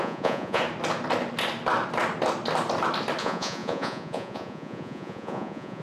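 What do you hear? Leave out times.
A small audience clapping briefly.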